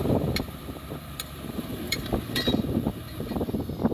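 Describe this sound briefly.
Fuso dump truck's diesel engine running steadily while its tipper bed is raised to dump a load of soil.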